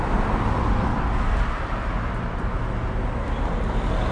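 City street traffic noise: a motor vehicle's engine running close by, with a steady low rumble.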